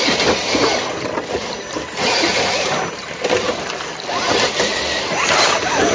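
Water splashing and sloshing in uneven surges as a scale RC crawler's tires churn through a shallow creek over wet rock.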